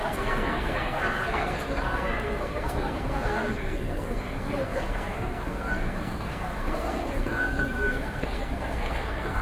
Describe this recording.
walking To MRT, Traffic Sound, Motorcycle Sound, Pedestrians on the road, Aircraft flying through, Binaural recordings, Zoom H4n+ Soundman OKM II